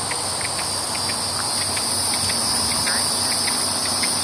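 Insects chirping: a steady high-pitched drone with short chirps repeating a few times a second.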